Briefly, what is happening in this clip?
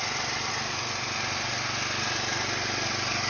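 Hyundai portable gasoline generator's engine running steadily. It runs well now that its carburetor has been cleaned, the fuel-system fault that had kept it from starting.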